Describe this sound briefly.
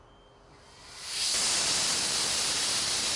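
Small experimental rocket motor firing.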